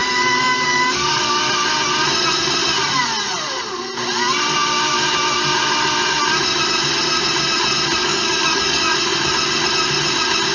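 KitchenAid stand mixer motor running with a steady whine as its flat beater churns crumbly pie dough. About three and a half seconds in, the whine drops in pitch and then climbs back.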